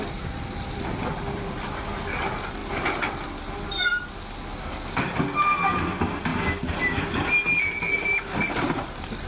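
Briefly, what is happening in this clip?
O&K wheeled hydraulic excavator working: its diesel engine runs steadily and surges again and again under hydraulic load, with clanks and scrapes of the steel bucket as it digs into the earth and swings toward the dump truck.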